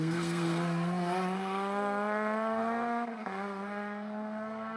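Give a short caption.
Honda Civic Type-R EP3 rally car's 2.0-litre four-cylinder engine revving hard.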